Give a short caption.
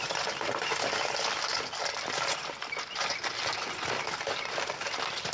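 A brood of quail chicks: busy high peeping mixed with quick, dense ticks of beaks and feet pecking and scratching on newspaper and straw, going on steadily.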